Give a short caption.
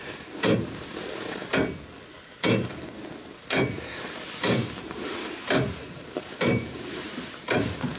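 Mechanical church tower clock movement ticking.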